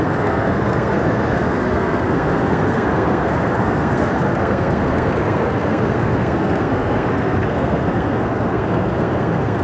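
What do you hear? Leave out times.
Loud, steady rushing noise of a glacial-burst flood surge: mud- and debris-laden water tearing down a mountain river valley.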